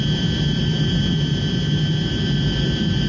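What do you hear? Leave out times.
Cabin noise of a Tupolev Tu-154M on approach, heard from a window seat beside its rear-mounted Soloviev D-30KU-154 turbofans.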